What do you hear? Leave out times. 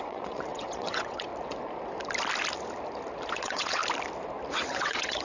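River water flowing and lapping against the stones of a rocky bank, a steady rush with irregular small splashes and clicks.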